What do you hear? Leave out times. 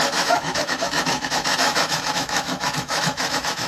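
A small hand file rubbed in quick back-and-forth strokes along wooden dollhouse gable trim, smoothing the edge.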